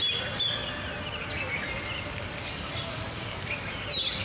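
Birds calling: a few short, quick chirps and whistles in the first second and again near the end, over a faint steady background hiss.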